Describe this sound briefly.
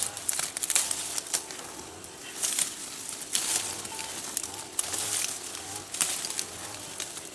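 Citrus tree leaves and twigs rustling and crackling in irregular bursts, with the sound coming in short clusters, as branches are handled while oranges are picked by hand.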